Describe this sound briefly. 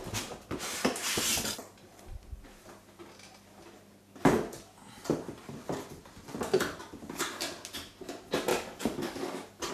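Cardboard packaging box and polystyrene foam inserts being handled: rubbing and scraping with scattered knocks.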